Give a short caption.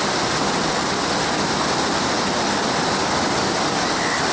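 Steady rush of small sea waves washing over a rocky shore.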